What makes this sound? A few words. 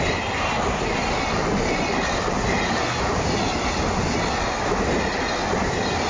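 freight train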